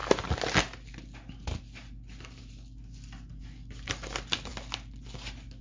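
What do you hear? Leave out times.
Plastic mailer packaging being handled, crinkling and rustling in irregular bursts.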